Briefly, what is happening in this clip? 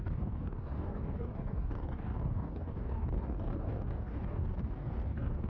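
Heavy wind buffeting the microphone of a quad bike on the move, over its steady engine and tyre noise.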